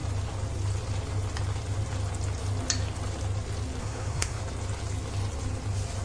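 Pot of biryani on a gas stove giving a few faint, scattered crackles over a steady low hum.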